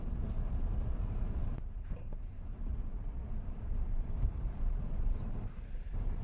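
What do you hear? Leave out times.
Car driving along, heard from inside the cabin: a steady, loud low road and engine rumble that eases slightly now and then.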